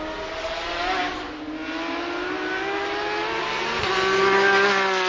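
Porsche 911 RSR's 4.0-litre flat-six race engine running past, with revs climbing. About four seconds in, it gives way to the 911 GT3 Cup's 4.0-litre flat-six under hard throttle, which is much louder.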